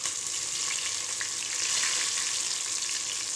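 Sliced onions sizzling in hot oil with whole spices in an aluminium pressure cooker: a loud, steady hiss with small crackles. It cuts off suddenly near the end.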